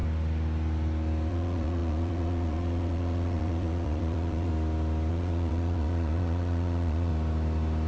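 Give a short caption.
Cessna 172's piston engine and propeller droning steadily in flight, heard from inside the cockpit.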